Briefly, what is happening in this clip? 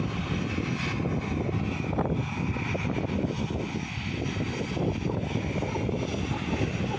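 Jet airliner's twin engines running at taxi power as it moves along the apron: a steady, unbroken engine roar with a faint high whine.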